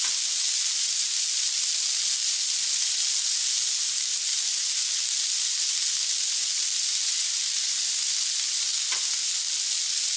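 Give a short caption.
Taro leaves sizzling steadily in a hot pan as they cook in coconut milk.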